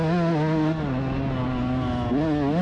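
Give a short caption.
125cc two-stroke motocross bike engine revving hard, its pitch climbing, dropping and wavering over and over with the throttle and gear changes. A steady rushing noise runs underneath.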